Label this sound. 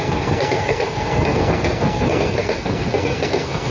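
train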